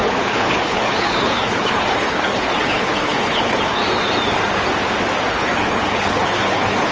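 Steady rush of a flowing river, with a few faint short high bird chirps in the first half.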